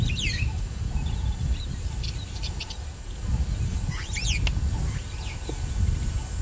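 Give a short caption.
Savanna field ambience.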